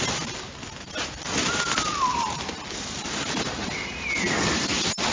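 Black plastic stretch wrap being pulled and torn off a pallet: crackling and rustling film, with two short falling squeaks as the plastic stretches.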